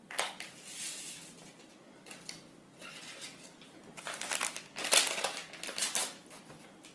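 A small paper sachet of vanilla sugar crinkling and tearing as it is opened and emptied, in a string of short, dry rustles.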